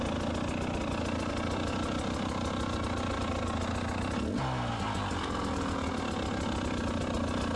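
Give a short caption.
Motorcycle engine running steadily.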